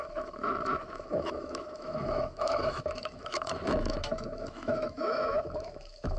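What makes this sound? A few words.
water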